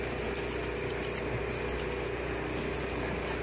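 Low, steady background hum and hiss with no distinct events.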